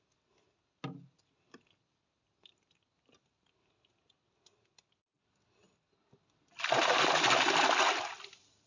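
A fishing reel spinning fast, a loud rapid whirring rattle lasting about a second and a half, from a cast or from line being reeled in. Earlier, a single soft knock.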